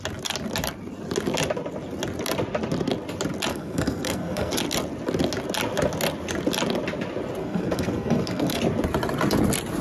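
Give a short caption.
Marbles rolling down a cardboard marble run: a steady rolling rumble along the cardboard tracks with many quick clicks and knocks as they hit the walls and turns.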